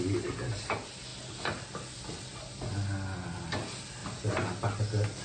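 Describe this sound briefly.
A wooden spatula stirring and scraping a mix of tempoyak, pork crackling and chillies around a granite-coated wok, with sharp scrapes and knocks over a steady sizzle of frying.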